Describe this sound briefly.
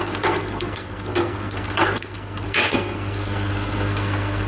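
Power supply cables and their plastic connectors being handled inside a steel computer case.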